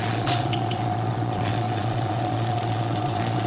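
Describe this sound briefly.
Fry bread dough frying in hot oil in an electric skillet, a quiet steady sizzle over a faint steady hum.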